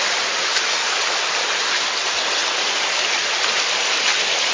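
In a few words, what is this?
floodwater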